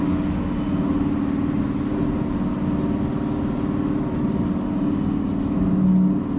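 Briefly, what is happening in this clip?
Inside a moving trolleybus: steady ride noise with a low hum from its electric drive and road noise from the wet street.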